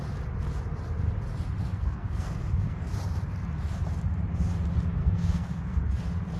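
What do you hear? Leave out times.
Wind buffeting the phone's microphone in a steady low rumble, with faint rustling and footsteps as the camera is carried.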